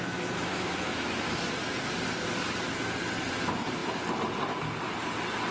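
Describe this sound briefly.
Hitachi ZX690LCH-6 hydraulic excavator working: its diesel engine running steadily under load as it digs and swings.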